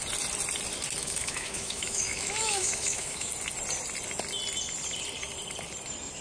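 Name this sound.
frying oil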